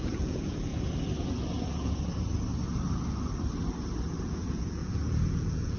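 Wind buffeting the microphone, a steady low rumble that flutters and swells slightly near the end.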